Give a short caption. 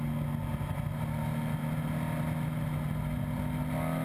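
2004 Yamaha YZF-R1's inline-four engine at high revs, heard from on board the bike on track.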